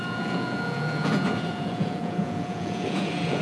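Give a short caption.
Hiroden 3900-series tram, refurbished with a Toyo SiC inverter, heard from inside the car while running: steady whining tones over a low rumble of the running gear, which grows gradually louder.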